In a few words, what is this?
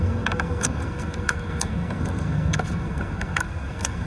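screwdriver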